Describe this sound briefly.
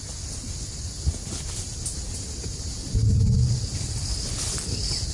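Dense insect chorus.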